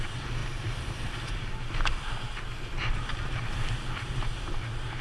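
Wind rumbling on a skier's camera microphone during a downhill run, with the skis hissing over soft spring snow. A few sharp clicks come about two and three seconds in.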